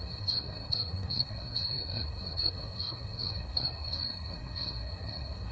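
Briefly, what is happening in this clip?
Crickets chirping in a steady, evenly pulsing high trill.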